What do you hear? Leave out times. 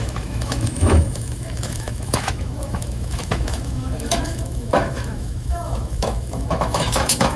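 Meat sizzling on the wire grill of a small BBQ stove, with scattered sharp clicks and scrapes of metal tongs against the grill as the pieces are turned.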